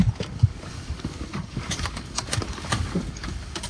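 Irregular knocks and low thuds, a few a second, mixed with light clicks.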